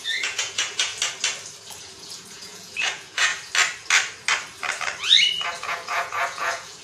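Javan myna (jalak kebo) chattering in two runs of rapid harsh notes, about five a second, the second run longer and broken about five seconds in by a rising whistle that levels off.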